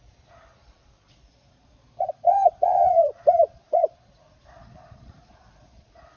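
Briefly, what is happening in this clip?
Spotted dove cooing.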